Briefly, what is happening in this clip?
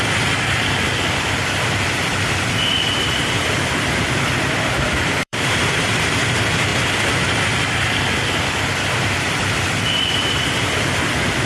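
Steady rushing hiss of heavy rain and rainwater pouring off the edge of a road flyover, mixed with road traffic on the wet road beneath.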